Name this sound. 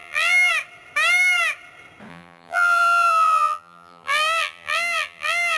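peacock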